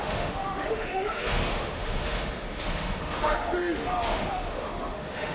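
Indistinct chatter and calls from many people in a large hall, echoing, with a few sharp knocks or claps scattered through it.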